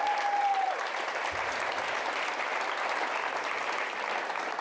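Audience applauding steadily, with one person's brief high-pitched cheer in the first second.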